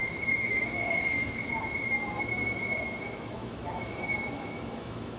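Keihan electric train's wheels squealing on the rails in one high, steady tone that stops a little past halfway and comes back briefly. Under it is the low rumble of the train.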